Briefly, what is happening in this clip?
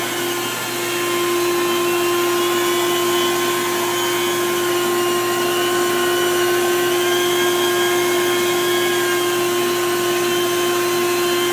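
Rotary carpet-cleaning extractor running as it is worked over carpet: a steady machine whine and hum with the suction of its vacuum hose, some higher tones wavering slowly in pitch.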